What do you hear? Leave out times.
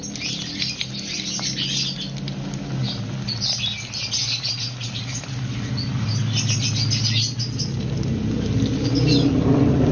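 Flour-battered shrimp deep-frying in hot oil in a wok, the oil sizzling and crackling in uneven spells.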